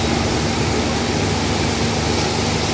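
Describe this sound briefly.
Heavy rain falling steadily over street traffic.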